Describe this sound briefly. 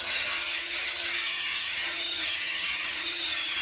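Cordless angle grinder with an abrasive disc grinding down a horse's hoof. The motor runs steadily under a rasping grind, its pitch wavering up and down as the disc bears on the hoof.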